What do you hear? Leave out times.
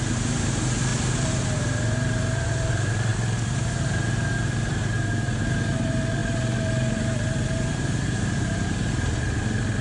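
ATV engine running steadily at low trail speed, its pitch rising and falling slightly as the throttle changes.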